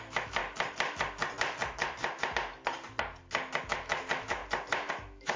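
Kitchen knife rapidly slicing an onion on a cutting board, the blade hitting the board about four to five times a second, with a short break about halfway.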